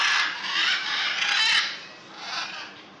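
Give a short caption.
Parrots screeching.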